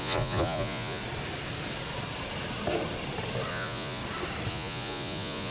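Two sharp clicks from handled gear about half a second in, then quiet woodland background with a steady faint high-pitched tone.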